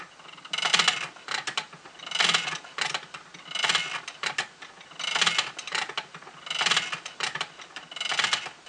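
Wooden flyer spinning wheel being treadled while spinning angora yarn: a rhythmic mechanical clatter that comes round about once every second and a half, six times, with lighter clicks between, stopping shortly before the end.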